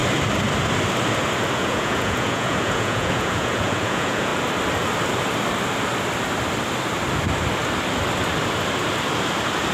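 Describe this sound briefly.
Heavy rain falling steadily on a flat, waterlogged concrete roof, an even hiss of drops splashing into puddles.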